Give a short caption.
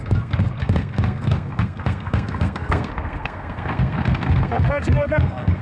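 A rapid, continuous crackle of gunfire and explosions over a deep rumble, from a battlefield exercise whose blasts are partly simulated effects.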